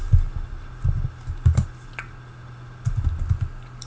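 Typing on a computer keyboard: irregular keystrokes in short runs, with a pause of about a second in the middle.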